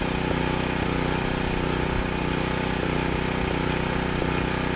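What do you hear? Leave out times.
Portable generator engine running steadily at a constant speed, an even drone with no change in load.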